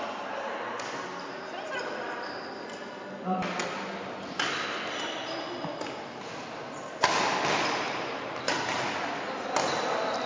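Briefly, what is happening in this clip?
Badminton rackets striking shuttlecocks in rallies.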